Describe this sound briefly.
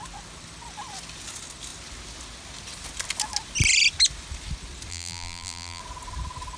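Wild birds calling.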